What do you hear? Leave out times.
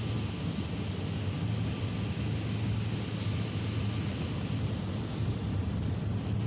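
Steady low droning hum of machinery, unchanging throughout.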